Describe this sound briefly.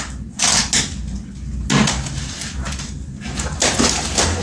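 A paper sign and poster being handled against a wall: rustling and crinkling paper with a string of short taps and knocks.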